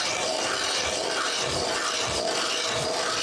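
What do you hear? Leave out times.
Hand-cranked ice auger boring through lake ice, its blades grinding with a steady rasp.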